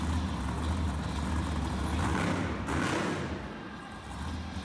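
Monster truck engines idling loudly with a steady low rumble. About halfway through, a brief surge of noise swells and fades.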